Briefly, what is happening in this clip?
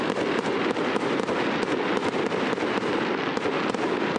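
Aerial fireworks display: a few separate bangs.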